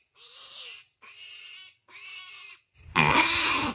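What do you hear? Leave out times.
A piglet squealing in distress while held in a Komodo dragon's jaws.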